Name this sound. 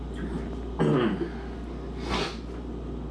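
pitcher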